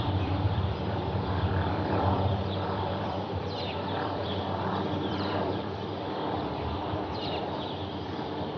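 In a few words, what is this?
propeller aircraft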